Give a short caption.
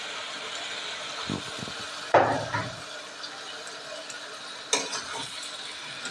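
Drumstick stems and potatoes sizzling in an aluminium kadai, with scattered clinks and knocks of a steel spatula and utensils against the pan.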